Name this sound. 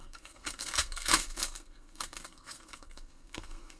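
card pack wrapper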